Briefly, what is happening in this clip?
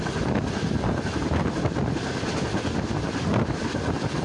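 Wind buffeting a microphone held outside a moving passenger train coach, over the steady rumble of the coach's wheels on the rails.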